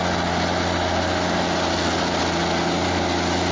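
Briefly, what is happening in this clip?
Claas Xerion 3800 tractor's diesel engine running steadily under load in field work.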